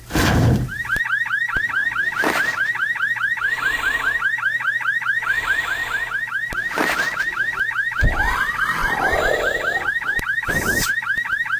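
Car alarm sounding: a fast, evenly repeating rising chirp that keeps going, set off by the car being hit. Several sharp hits land over it, and a louder low sound rises and falls about eight seconds in.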